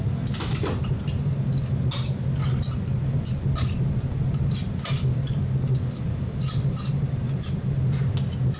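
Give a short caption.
Metal tongs and stainless-steel wire grill racks clinking and clattering irregularly while raw eel fillets are laid out and the racks are handled at an infrared grill, over a loud steady low machine hum.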